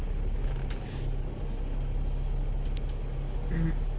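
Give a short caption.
Steady low hum of a moving bus's engine and road noise, heard from inside the cabin.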